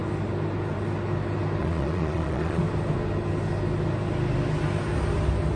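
A steady low rumble and hum with no distinct events.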